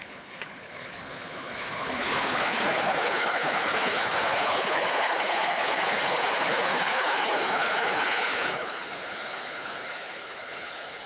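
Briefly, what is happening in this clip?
Diesel-hauled commuter train of passenger coaches passing at speed.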